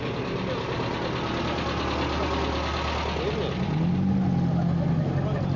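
An NSU Prinz's small rear-mounted, air-cooled engine running at low revs as the car creeps past, its steady note growing gradually louder as it comes close.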